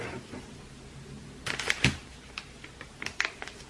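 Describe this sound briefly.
Gloved hands lifting baked cookies off a metal wire cooling rack and packing them into plastic bags: scattered light taps, clicks and crinkling in short clusters.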